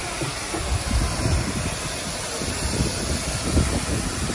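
Steady hiss of steam escaping from steam traction engines and a steam roller, with low, irregular rumbling underneath.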